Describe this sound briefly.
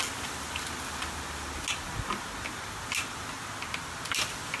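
Several sharp, irregularly spaced clicks and knocks from the bottom of a sliding screen door as its rollers are pressed and worked to seat them in the track, with one roller that will not pop in.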